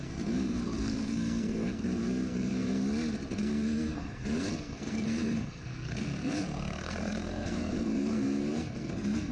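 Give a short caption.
Yamaha YZ250 two-stroke dirt bike engine being ridden hard, revving up and falling back over and over as the throttle is worked.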